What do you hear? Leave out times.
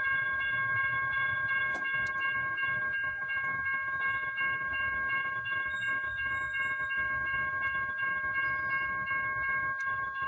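Railroad grade-crossing bell ringing with rapid, evenly spaced dings as the crossing activates.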